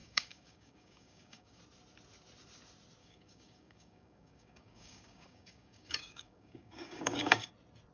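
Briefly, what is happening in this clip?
Kitchen utensils and dishes being handled: scattered sharp clinks and knocks.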